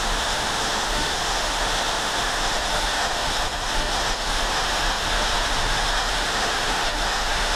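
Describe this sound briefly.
Steady rushing wash of running water from a shallow reflecting pool, mixed with city road traffic, with a low rumble underneath.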